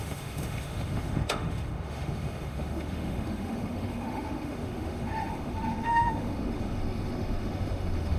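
Steady low wind and road rumble on the camera microphone while riding a Redline BMX bike, with a sharp click about one and a half seconds in and a few short high beeps a little after the middle.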